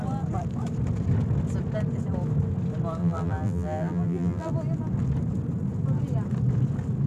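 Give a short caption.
Steady low rumble of a moving vehicle's engine and road noise, heard from inside the vehicle, with faint indistinct voices now and then.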